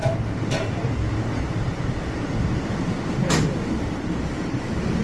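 Steady background hum of a shop counter, broken by a few sharp clicks and knocks, the loudest about three and a half seconds in.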